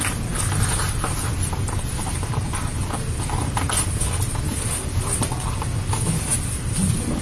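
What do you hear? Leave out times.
Cardstock being handled and folded by hand on a craft mat: scattered faint rustles, taps and scrapes of paper under fingers, over a low steady background hum.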